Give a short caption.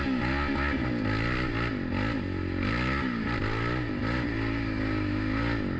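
2019 Yamaha Raptor 700 ATV's single-cylinder four-stroke engine being ridden hard, revving up and falling back again and again as the throttle is worked.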